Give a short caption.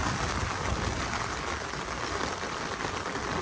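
Heavy rain falling on a wet street and puddles, a steady hiss.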